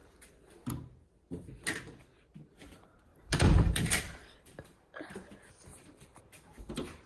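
Interior doors being pushed open and bumped: a run of separate knocks and thumps, the loudest and longest about three and a half seconds in.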